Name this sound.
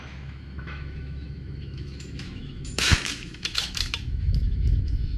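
rifle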